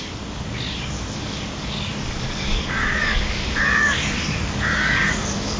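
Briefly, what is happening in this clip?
Outdoor countryside ambience fading in, with a bird giving repeated calls in runs of two or three, fainter birdsong higher up, and a faint steady low hum.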